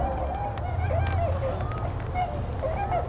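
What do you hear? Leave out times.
A flock of tundra swans calling: many short, overlapping calls that bend up and down in pitch, one after another, over a low steady rumble.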